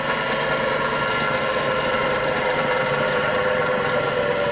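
Bench grinder with a freshly dressed wheel spinning freely with no work against it, giving a steady hum and whine.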